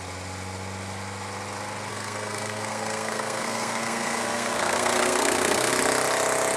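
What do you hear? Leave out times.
Turbocharged Mitsubishi 4G63 four-cylinder engine of a Lancer Evolution VI making a pull on a chassis dyno.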